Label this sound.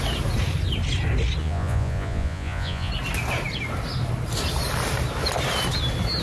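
bird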